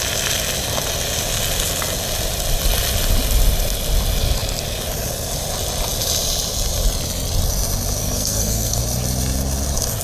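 Food sizzling steadily on the griddle plate of a small portable gas grill. A low motor hum, rising slightly in pitch, comes in about three-quarters of the way through.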